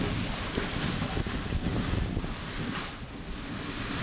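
Wind buffeting the microphone on a moving dog sled: a steady rushing noise with a gusty low rumble underneath.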